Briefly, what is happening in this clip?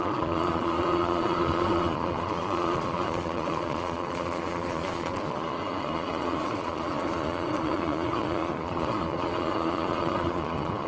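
Sur-Ron X electric dirt bike under way.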